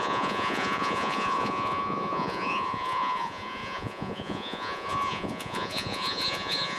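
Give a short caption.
Voices of soccer players and spectators shouting and calling out across an outdoor field over a constant murmur of crowd chatter.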